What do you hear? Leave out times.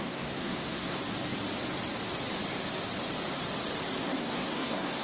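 Tammermatic RoboJet tunnel car wash running: water jets spraying and rotating brushes scrubbing a car, a loud steady hiss of spray.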